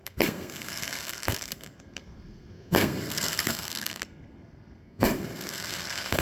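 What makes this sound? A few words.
fireworks cake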